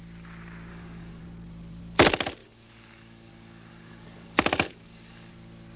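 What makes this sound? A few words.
machine gun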